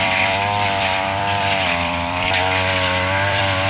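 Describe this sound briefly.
Backpack brush cutter's engine running under load, its speed wavering up and down as the blade cuts through dense undergrowth.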